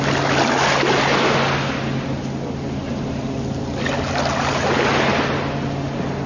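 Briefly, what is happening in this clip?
Small sea waves washing in on a stony beach.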